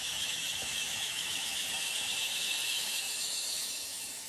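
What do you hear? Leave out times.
Wood-cutting band saw, driven by an old diesel engine, running steadily.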